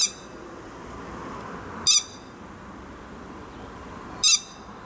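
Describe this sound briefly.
Grey-headed lapwing calling.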